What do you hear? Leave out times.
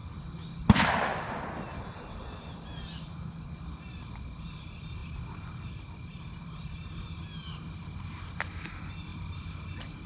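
Steady evening insect chorus with high, even trilling and scattered small chirps.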